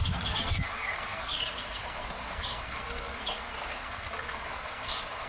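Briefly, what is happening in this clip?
Outdoor ambience.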